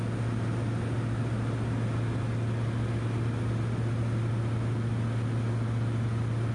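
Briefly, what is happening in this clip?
Steady cabin drone of a de Havilland Canada DHC-6-300 Twin Otter's twin PT6A turboprop engines and propellers in level cruise, heard from inside the cabin: a loud, even engine noise with a strong low hum.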